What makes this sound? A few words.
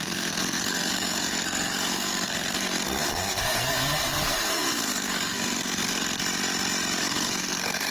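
chainsaw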